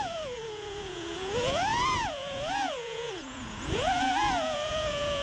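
6S FPV quadcopter's motors and Ethix Watermelon propellers whining, the pitch swinging with the throttle. It falls off after the start, rises in two quick punches about two seconds in, drops deep near the middle, then climbs back and settles to a steady cruise. Wind noise on the onboard camera's microphone lies underneath.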